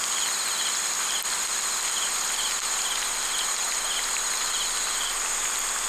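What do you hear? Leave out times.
Night insects and crickets chirping steadily.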